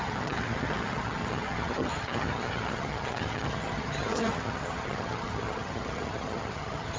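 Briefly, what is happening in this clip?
Honeybees buzzing around an open hive while wooden frames are worked with a hive tool.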